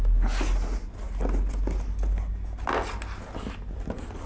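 Cardboard box being handled and turned over on a table: light scraping and tapping of the cardboard, with one sharper knock about two and a half seconds in, over a steady low hum.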